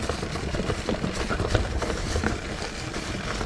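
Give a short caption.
Mountain bike being ridden down a dirt forest trail: a continuous rumble of tyres over the ground with frequent knocks and rattles from the bike over bumps and roots.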